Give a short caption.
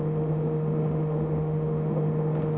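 A steady low hum made of several fixed tones, unchanging throughout.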